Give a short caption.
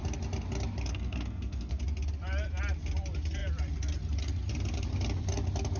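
GM Gen V L83 V8 in a 1972 Mazda RX-2, heard from inside the cabin.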